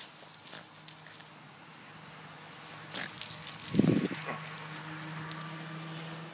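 Small metal pieces jingling and clicking, with a loud thump about three and a half seconds in as the handheld phone is swung around. A steady low hum follows.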